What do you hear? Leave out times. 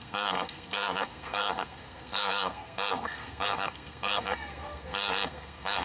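Flamingos honking.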